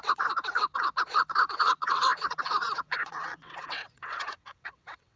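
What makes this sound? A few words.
partridge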